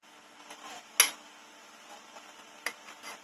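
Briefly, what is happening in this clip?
Metal parts being handled on a workbench: a metal tube and flat washers clink and knock now and then.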